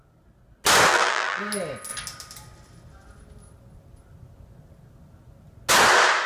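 Two single shots from a 9mm pistol about five seconds apart, each ringing out in the indoor range's reverberation and followed by a few light metallic clinks.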